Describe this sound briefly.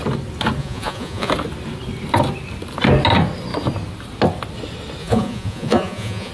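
Irregular clicks and knocks of hand tools and metal parts being handled on a mower engine.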